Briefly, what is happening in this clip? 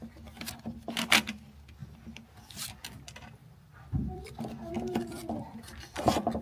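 Laminated instruction sheets rubbing and scraping against each other and a clear plastic display holder as they are handled and flipped: a series of short rasping rubs.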